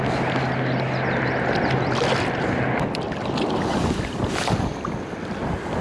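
Wind buffeting the microphone over choppy water lapping around a wading angler. A steady low hum stops about one and a half seconds in, and a few sharp clicks follow.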